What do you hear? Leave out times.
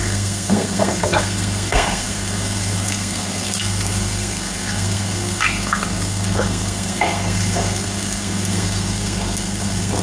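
Chopped tomatoes and green pepper sizzling in oil in a frying pan, the sizzle slowly fading. A handful of sharp taps of a wooden spatula against the pan are heard as the food is stirred.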